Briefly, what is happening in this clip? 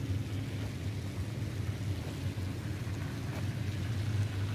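Steady low machinery hum under a constant hiss.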